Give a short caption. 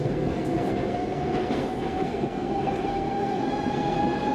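Stockholm Metro C14 train accelerating away from a station, heard from inside the car.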